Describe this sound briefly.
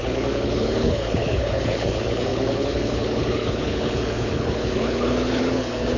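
A large hydraulic RC excavator working.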